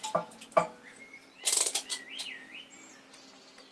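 Sharp clicks and handling noise as test-lead probes are fitted onto the wires of the air compressor motor's thermal cutout switch, with a short rattle of quick clicks a little over a second in. A brief wavering chirp follows, over a faint steady hum.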